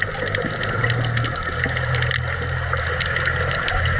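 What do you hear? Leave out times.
Muffled underwater sound picked up through a camera's waterproof housing while snorkeling: a low water rumble.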